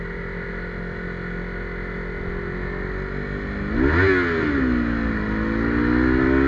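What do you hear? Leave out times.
Yamaha MT-25 parallel-twin engine with an open exhaust, heard from the rider's seat while riding. It runs steadily and revs up sharply several times, the pitch climbing and dropping quickly as the throttle opens and closes.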